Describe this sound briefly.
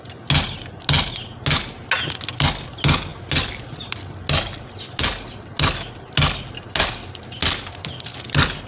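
Hammer driving a steel chisel into a plastered masonry wall, chipping out a hole by hand.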